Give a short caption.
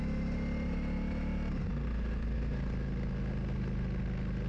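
Motorcycle engine running while under way.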